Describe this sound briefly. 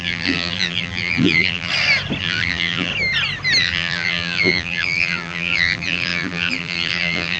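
A large flock of parrots calling at dusk: a dense chorus of many short, overlapping squawks.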